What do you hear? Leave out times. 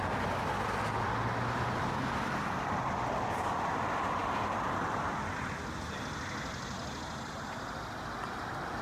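Road traffic going by.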